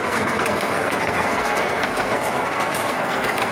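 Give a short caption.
5-inch gauge ride-on miniature railway train running along its track, heard from the riding car: a steady rolling rumble and clatter of wheels on rail, with scattered sharp clicks as the wheels pass rail joints and points.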